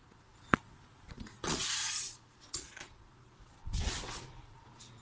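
A couple of sharp clicks and two short rustling, scraping noises over a steady low hum.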